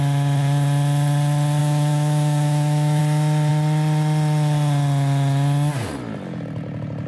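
Husqvarna two-stroke chainsaw running at full throttle at a steady pitch while its long bar cuts through a large log. About six seconds in, the throttle is released and the engine pitch falls quickly as the saw drops toward idle.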